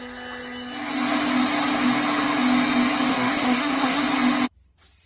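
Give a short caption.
Handheld power tool running with a steady whine against a wooden carving.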